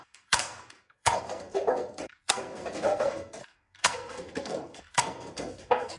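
Toy soft-bullet blaster pistol firing foam darts: about seven sharp plastic snaps, roughly one a second. Each shot is followed by paper cups clattering as they are knocked down and hit the floor.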